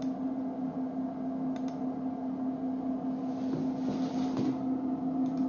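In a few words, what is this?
mouse click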